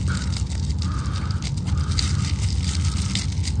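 Scissors snipping through packing tape on a small bubble-wrapped packet, with the plastic crinkling and rustling in the hand in irregular short bursts.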